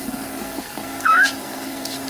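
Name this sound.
kitten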